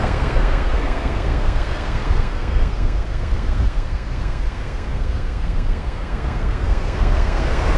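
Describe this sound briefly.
Surf breaking and washing up a sandy beach, with wind buffeting the microphone in a steady low rumble.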